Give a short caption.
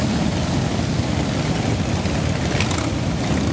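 A long procession of motorcycles riding past, their engines making a steady, loud, low rumble that never lets up, with scattered short sharper sounds.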